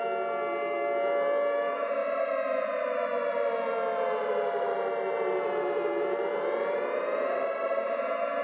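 Eerie siren-like wail over a steady droning tone. The pitch rises briefly about half a second in, sinks slowly for several seconds, rises again near five and a half seconds in, then falls.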